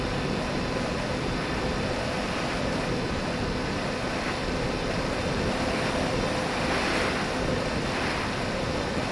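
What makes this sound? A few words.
RC plane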